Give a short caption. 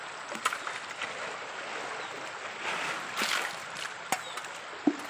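Shallow river water running, with splashing and scattered knocks and clatters of stones and gravel as the riverbed is dug and bucketfuls of gravel and water are poured onto a wooden gold-panning sluice box.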